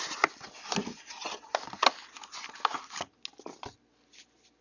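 Cardboard trading-card box being handled and opened by hand: irregular light taps, scrapes and rustles, dying away after about three and a half seconds.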